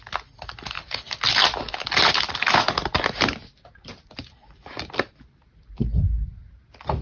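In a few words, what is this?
card pack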